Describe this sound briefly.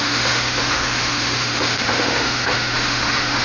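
Ground turkey with diced bell peppers and onion sizzling in a frying pan over fairly high heat as it is broken up and stirred with a spoon. A steady frying hiss over a low hum.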